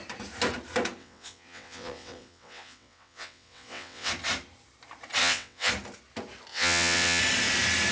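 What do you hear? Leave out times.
Dryer vent cleaning rods being drawn back down through the vent pipe, rattling and scraping in irregular knocks.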